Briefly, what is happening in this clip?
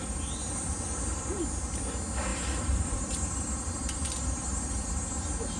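Insects chirring in a steady, high-pitched drone, over a low rumble from the handheld camera being carried along.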